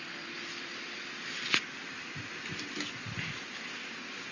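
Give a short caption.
Portable DVD player reading a disc as it loads.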